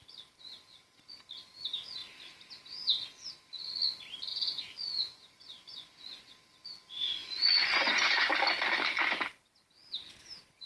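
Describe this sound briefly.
Birds chirping with many short, quick calls.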